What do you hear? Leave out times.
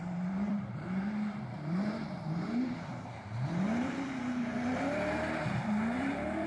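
Fox-body Ford Mustang engine revving hard, over and over, as the car is drifted on wet pavement.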